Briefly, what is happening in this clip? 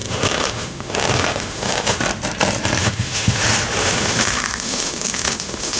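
Hands crushing and pressing a pile of dry hard-soap curls and shavings.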